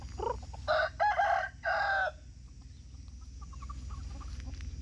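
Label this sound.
rooster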